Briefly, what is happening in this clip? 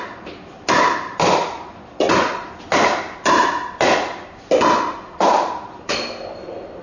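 Pickleball paddle repeatedly striking a plastic pickleball, mixed with the ball bouncing on a hardwood floor.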